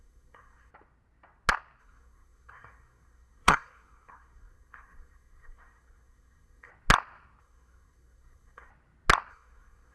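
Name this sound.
gunshot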